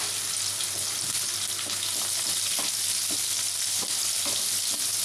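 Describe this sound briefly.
Sliced onions sizzling in hot oil in a nonstick kadhai, stirred with a wooden slotted spatula that scrapes and knocks against the pan. The sizzle slowly gets louder.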